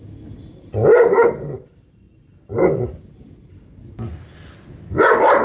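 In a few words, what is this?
dog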